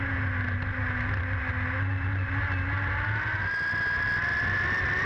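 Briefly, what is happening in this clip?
Dirt-track race car engine heard from inside the cockpit, running hard at speed.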